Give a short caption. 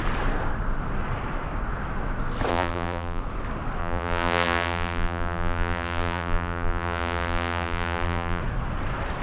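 Steady wash of water noise.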